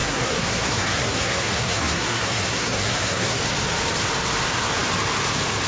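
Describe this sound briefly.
Heavy rain pouring down in a steady hiss.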